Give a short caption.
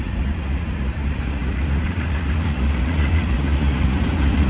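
Mixed freight train cars rolling steadily past, with a continuous noise of wheels running on the rails.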